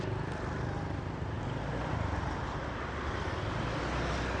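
Road traffic noise: a motor vehicle's engine running with a steady low drone under a constant hiss of road and wind noise.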